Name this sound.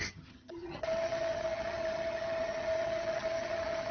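vacuum cleaner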